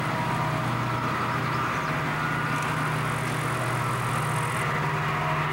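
Three EMD SD40-2 diesel-electric locomotives, each with a 16-cylinder two-stroke engine, working hard at full power up a grade, heard faintly across open ground as a steady low drone.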